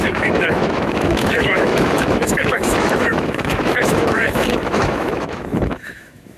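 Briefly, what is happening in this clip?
Strong wind battering a phone microphone in continuous rough, crackling gusts.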